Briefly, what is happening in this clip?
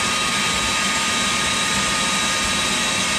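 Ozito cordless jigsaw cutting through a 19 mm fibre-cement floor sheet.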